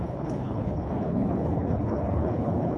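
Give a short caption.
Formation of jet aircraft flying over, heard as a steady rushing rumble.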